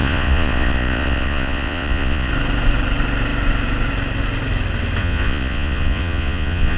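Arctic Cat 454 ATV's single-cylinder four-stroke engine running while riding, its note dropping lower about a second in, with steady wind and tyre noise.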